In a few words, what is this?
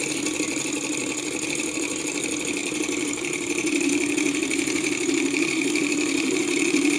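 Stirling engine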